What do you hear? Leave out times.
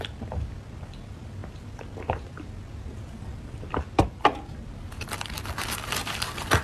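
Close-up eating sounds of crispy battered fried chicken: scattered crunches and crackles from biting and chewing.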